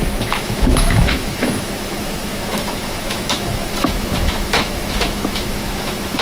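A kitten and a cat scuffling on a sofa: two soft thumps about a second apart near the start, then scattered sharp clicks and taps of paws and claws as the kitten scrambles about.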